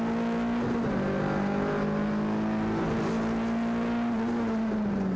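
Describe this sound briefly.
VW Polo 1.4 rally car's engine heard from inside the cabin at stage pace, revs shifting with the throttle and gear changes.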